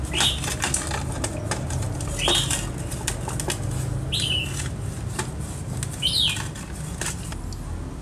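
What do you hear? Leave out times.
Bristle brush scrubbing greasy air compressor pump parts in a stainless steel bowl of cleaning liquid: irregular scrubbing strokes with splashing, and metal parts knocking against the bowl.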